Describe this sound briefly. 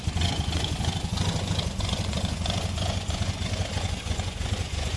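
Morris Minor's A-series engine running with a steady low beat.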